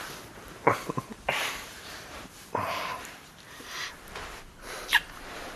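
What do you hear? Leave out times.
Two people breathing and kissing close to the microphone.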